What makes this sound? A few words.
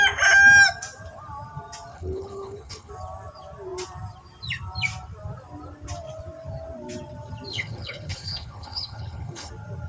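rooster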